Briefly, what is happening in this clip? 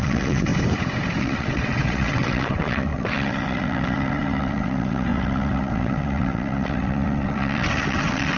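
John Deere sub-compact tractor's diesel engine running steadily at low, even revs while it pulls a planter slowly down a row.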